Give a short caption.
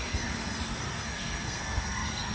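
Many birds calling outdoors: scattered short high chirps and quick downward-sliding whistles from several birds, over a steady low rumble.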